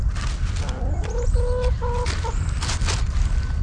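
Backyard hens clucking: a short run of held, even-pitched notes about one and a half seconds in, over faint rustling and a low steady rumble.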